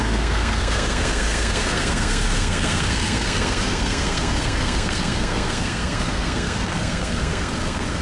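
Traffic on a rain-wet city street: a vehicle's low rumble passes and eases off about three seconds in, over a steady hiss of rain and wet road.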